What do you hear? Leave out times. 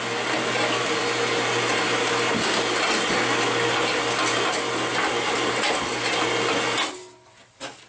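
Electric winch running steadily with a hum as it winds in cable and hauls a wooden skid ramp up a staircase.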